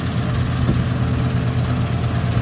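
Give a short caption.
Combine harvester at work cutting standing wheat: its engine runs at a steady low hum under an even wash of noise from the cutter and threshing machinery.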